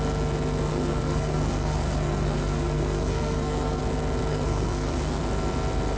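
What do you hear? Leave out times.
Steady hum of room air conditioning, with several fixed tones and a thin high whine, unchanging throughout.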